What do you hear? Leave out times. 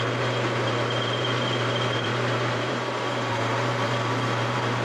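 Metal lathe running with a steady motor hum.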